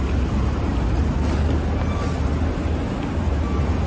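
Steady outdoor city ambience: a constant low rumble with an even hiss over it, like passing street traffic. There are no distinct events, only a few faint clicks.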